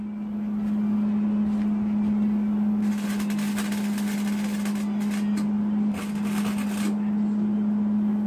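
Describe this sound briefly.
Hobart MIG welder welding steel on a Jeep Cherokee XJ's floor pan: four bursts of crackling arc.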